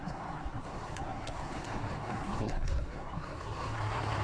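Pickup truck driving on a gravel road: steady engine and tyre rumble, with a few sharp ticks.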